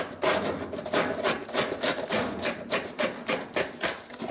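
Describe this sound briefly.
Hand drywall saw cutting through gypsum board, a continuous run of rapid back-and-forth rasping strokes.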